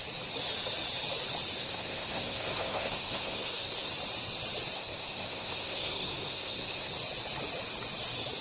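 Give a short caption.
Insect chorus in tropical forest.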